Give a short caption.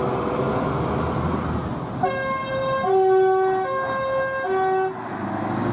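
Heavy trucks with open exhaust pipes pulling away one after another, their diesel engines running loud. Several air-horn blasts sound over them.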